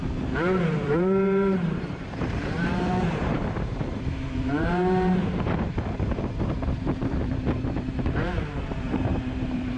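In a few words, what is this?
scooter engine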